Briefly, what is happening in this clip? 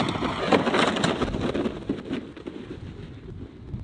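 Irregular crunching and scraping on crusted, icy snow, as of footsteps and gear being moved.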